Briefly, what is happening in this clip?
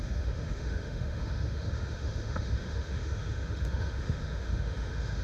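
Two knocks from the Darche Eclipse 270 awning's frame as it is folded away.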